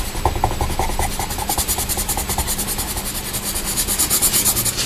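Coloured pencil scribbling quickly back and forth on paper in faint, rapid strokes that die away about halfway through.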